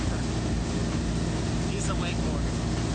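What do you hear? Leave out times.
Motorboat engine running steadily under way while towing, with men talking and laughing close by over it.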